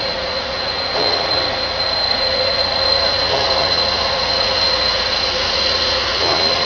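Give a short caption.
Steady machine noise of an HDPE pipe extrusion line running, with a constant high whine.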